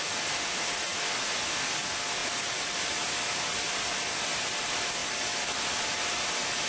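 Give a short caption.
Twin-turbo 4.5-litre Nissan boat engine revving up.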